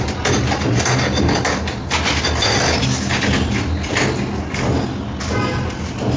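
Irregular clicks, scrapes and rattles of a round door-knob lock being handled and turned as it is fitted to a wooden door, with a sharper click about three and a half seconds in, over a steady low hum.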